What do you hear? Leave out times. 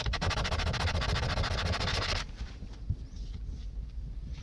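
Steel caliper beam being sanded by hand with sandpaper to take off rust: fast back-and-forth rubbing strokes in several long bouts, with short pauses between them.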